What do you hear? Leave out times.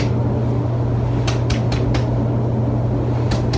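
Chest percussion over the lung fields of the back.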